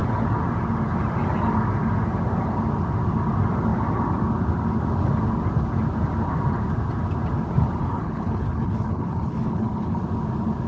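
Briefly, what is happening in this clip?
Car driving along a city street, heard from inside the cabin: a steady low rumble of engine and tyre noise.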